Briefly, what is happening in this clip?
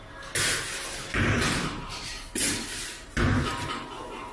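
Sharp blows on a hanging flexible LED pixel net, struck upward from below to test how tough it is.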